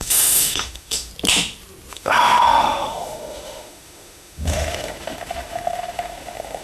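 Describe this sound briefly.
Handling noises from a plastic cup and a soda can.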